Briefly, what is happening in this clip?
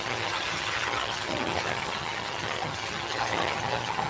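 Beef pieces simmering in thick spiced broth in a frying pan, with a steady bubbling and trickling sound as a wooden spatula stirs through them.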